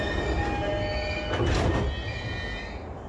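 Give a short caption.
Running noise of a Keihin-Tohoku–Negishi Line electric commuter train heard from the driver's cab: a steady rumble of wheels on rail with a few sharp clicks.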